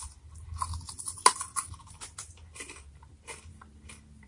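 Close-up crunching and chewing of a bite of peanut candy, a run of crisp crunches with the sharpest about one and a half seconds in, thinning to quieter chewing later.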